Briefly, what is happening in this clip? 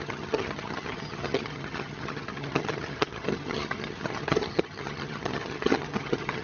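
Heavy rain pattering on a tent: a steady hiss filled with many sharp individual drop impacts.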